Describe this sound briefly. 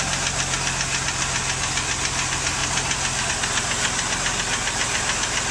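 MerCruiser 4.3LX GEN+ V6 boat engine running just after starting.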